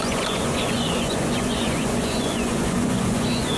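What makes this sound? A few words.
finch flock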